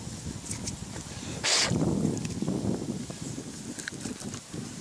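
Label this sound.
wind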